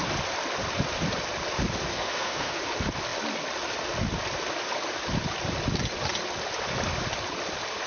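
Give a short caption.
A steady rushing hiss of outdoor water or rain noise.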